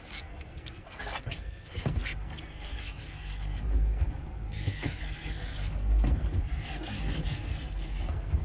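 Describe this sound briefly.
Wind buffeting the microphone in heavy low rumbles on an open boat, mixed with the rubbing, ratcheting clicks and knocks of conventional fishing reels being cranked hard against hooked fish.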